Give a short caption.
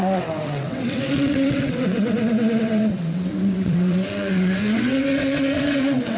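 Autocross race car's engine being driven hard on a dirt and grass track.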